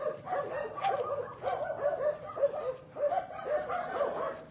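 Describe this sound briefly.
Small dogs yipping and whining in a fast, almost unbroken run of short high calls.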